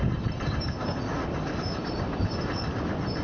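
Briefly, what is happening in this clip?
Ocean surf breaking on a sandy beach break and washing in as whitewater: a steady rushing noise that never stops.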